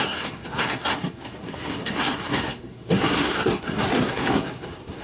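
Rattling, clattering handling noise in two stretches, with a short break about three seconds in.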